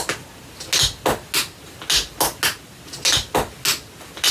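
Metal taps on tap shoes striking a wooden floor in a steady rhythm: groups of three sharp clicks about once a second, the jump, heel, step of a repeated Tori tap step.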